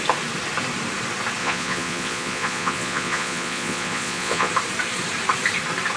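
Knife blade cutting a raw potato into a spiral as the potato is twisted on a skewer: faint, irregular crisp ticks and crunches, a few a second, over a steady low hiss.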